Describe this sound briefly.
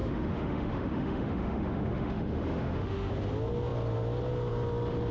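Polaris RZR Pro XP 4 side-by-side's engine running hard while driving over sand dunes, its pitch holding steady with several brief drops and climbs as the throttle eases and comes back on.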